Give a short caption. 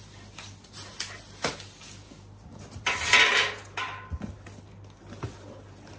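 Unboxing handling noise: light knocks and clatter of black metal plant-stand shelf pieces with foam end caps, amid rustling of plastic wrap and cardboard packaging.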